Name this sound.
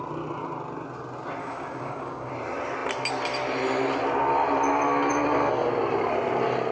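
vehicle engine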